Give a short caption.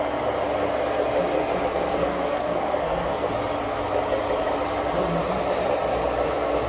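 Steady whirring of small electric motors, with a faint steady whine through it.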